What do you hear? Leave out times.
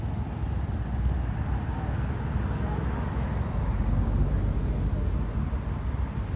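Steady outdoor background noise, a low rumble with hiss, with a few faint, short, high rising bird chirps.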